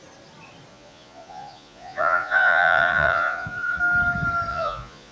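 A rooster crowing once. It is one long call starting about two seconds in and lasting about three seconds, its pitch dropping at the end.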